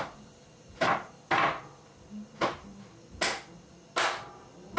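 Lid of a ready-meal tray being stabbed through in several places to vent it for the microwave: seven sharp pops, irregularly spaced less than a second apart, each fading quickly.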